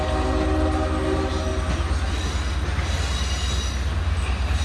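Train horn sounding a chord for about two seconds, then dying away, over a steady low rumble.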